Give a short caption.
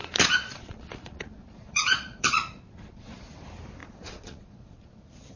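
Shiny wrapping paper on a gift crinkling in many short, irregular bursts as a kitten paws and noses at it.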